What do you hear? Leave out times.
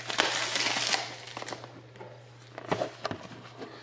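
Plastic wrapping crinkling and tearing as a sealed trading-card box is unwrapped and handled, in irregular rustling bursts over a steady low hum.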